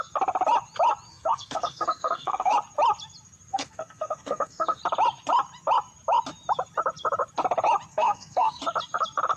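White-breasted waterhen calling: a fast, rhythmic series of harsh croaking notes, several a second, with a short break about three seconds in. A steady thin high tone runs underneath.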